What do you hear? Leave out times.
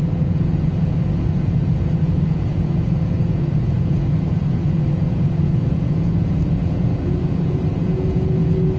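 Airbus A320 cabin noise heard from a window seat over the wing: the steady rumble of the jet engines and airflow.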